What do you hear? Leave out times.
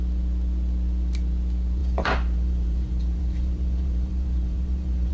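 Steady low electrical hum.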